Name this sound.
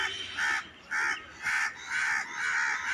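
crow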